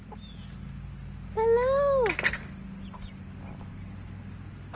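Hens clucking softly and intermittently under a steady low hum.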